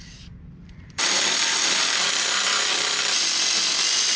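Cordless electric ratchet running continuously on a bolt, a loud steady motor-and-gear whine that starts abruptly about a second in.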